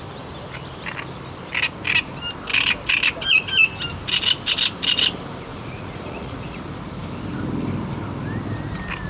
Odervorland Groß Neuendorf-Lebus, Deutschland - river Oder, sedge warbler
at the river Oder, listening to a sedge warbler (Schilfrohrsänger in german, guessing)
(Sony PCM D50, internal mics)
Letschin, Germany, 31 May 2015, 17:35